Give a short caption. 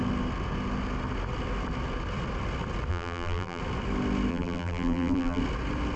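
KTM Duke 390's single-cylinder engine running at road speed under a steady rush of riding noise.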